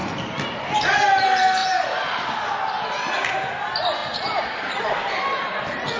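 Basketball game sound in a gymnasium: the ball bouncing on the hardwood court amid shouting from players and crowd, with the echo of a large hall. A shout about a second in is the loudest moment.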